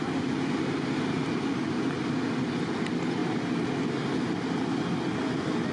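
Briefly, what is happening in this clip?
Steady, unchanging low rumble of idling heavy vehicles and machinery.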